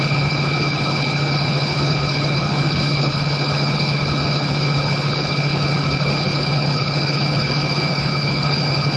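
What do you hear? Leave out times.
Steady cabin noise of a Tupolev Tu-134B-3 in flight, from its two rear-mounted Soloviev D-30 turbofans.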